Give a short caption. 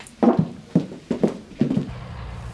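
A brief voice sound.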